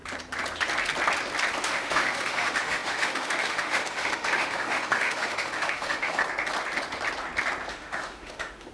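Audience applauding, starting just after the opening and dying away about a second before the end.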